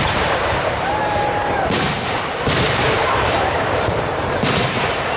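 Aerial fireworks shells bursting, four booms over about five seconds, each followed by a trailing rumble and echo.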